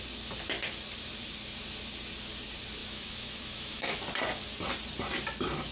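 Sliced baby bella mushrooms sizzling steadily in a small nonstick skillet. In the last couple of seconds a run of sharp clicks and scrapes joins in as a fork stirs them in the pan.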